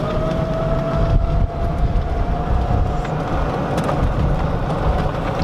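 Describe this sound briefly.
Golf buggy driving along a path.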